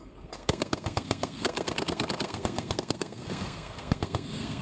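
M2 .50-calibre heavy machine gun firing a long burst of rapid, evenly spaced shots lasting about two and a half seconds, starting under a second in, followed by a few more shots about four seconds in.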